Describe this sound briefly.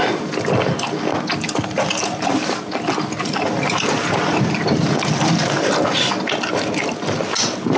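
Close-miked chewing and crunching of grilled pork belly wrapped in fresh lettuce and leaves, irregular wet clicks and crunches continuing throughout.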